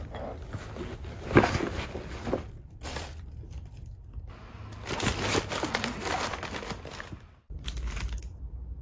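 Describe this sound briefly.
Plastic snack packaging and plastic bags crinkling as items are handled and packed into a suitcase. The crinkling comes in irregular bursts.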